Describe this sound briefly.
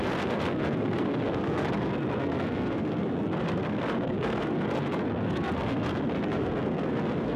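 Wind buffeting the microphone during a fast downhill bicycle ride, a loud steady rush.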